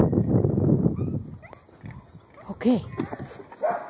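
A dog making rough, noisy sounds for about the first second, then a short quiet before a woman's 'Okay'.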